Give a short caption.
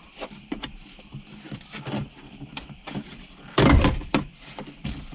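Irregular clicks, knocks and rattles of plastic interior trim being handled and pulled off, a vehicle kick panel coming away from its clips.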